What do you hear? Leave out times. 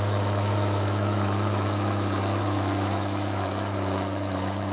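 Oliver 880 farm tractor's engine running steadily under load, pulling a weight-transfer sled down the track, its pitch holding nearly level throughout.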